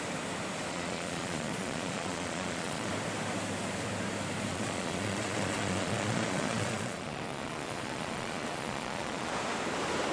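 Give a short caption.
Ocean surf breaking and washing steadily.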